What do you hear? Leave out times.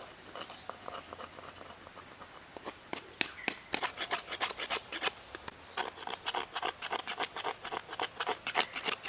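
A machete blade scraping the fibrous outside of a half coconut shell in quick, rasping strokes.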